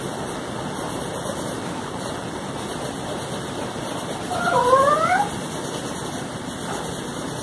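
A cat's short meow, rising in pitch, about four and a half seconds in, against near silence.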